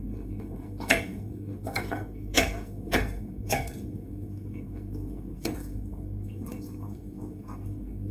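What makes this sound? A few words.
fork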